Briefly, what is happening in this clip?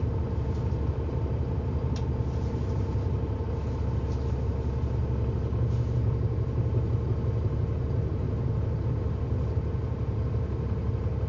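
Cummins ISL9 inline-six diesel engine of a NABI 40-SFW transit bus idling steadily.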